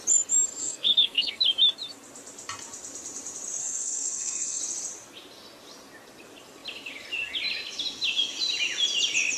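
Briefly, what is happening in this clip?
Songbirds chirping and twittering.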